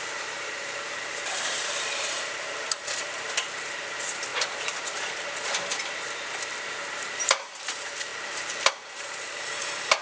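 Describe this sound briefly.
QTJ4-26A concrete block-making machine running with a steady mechanical hum.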